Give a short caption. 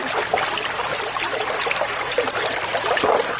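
A shallow stream running over rocks, with scattered short splashes and knocks from people wading and lifting stones in the water.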